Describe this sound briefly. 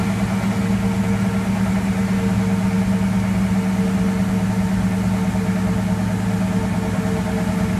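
GM 6.5-litre turbo-diesel V8 in a heavily loaded Chevrolet C3500HD, pulling steadily up a grade in third gear with the torque converter locked. Heard from inside the cab as a constant, even engine drone under load.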